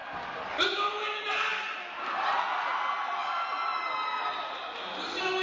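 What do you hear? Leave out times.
A football team's young men's voices chanting together, with long held notes that rise and fall.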